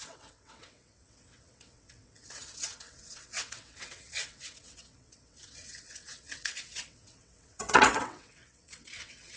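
Kitchen knife cutting into crisp bok choy stems on a wooden cutting board, with scattered crackling and tearing as the stalks are split and pulled apart by hand. One louder thump about eight seconds in.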